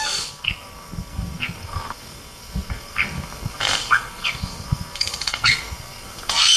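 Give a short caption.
Many birds calling.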